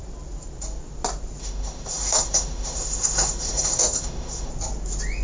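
Handling noises of a spotted dove being put back into a wire bird cage: soft taps, clicks and wing flutters, with two sharper knocks about two and four seconds in and a short rising squeak near the end.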